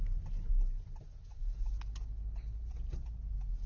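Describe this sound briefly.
Steady low rumble inside a moving car's cabin as it drives on a wet road, with scattered light ticks.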